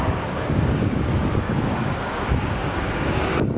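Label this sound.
jet airliner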